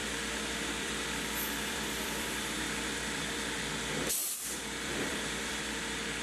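A DIY CNC turret lathe running and cutting a part: a steady machine hiss and hum from the spindle and cut, with a brief sharper hiss about four seconds in.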